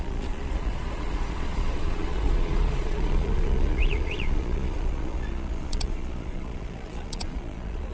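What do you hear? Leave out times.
City road traffic: vehicle engines and tyres running steadily.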